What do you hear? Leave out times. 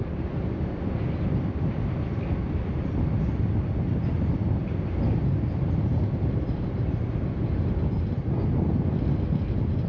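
Steady low rumble of a moving harbour ferry.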